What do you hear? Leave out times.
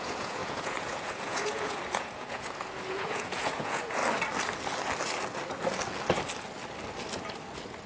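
Loaded bicycle ridden through soft, deep sand: the tyres grind and sink into the sand, with scattered clicks and rattles from the bike and a couple of sharper knocks.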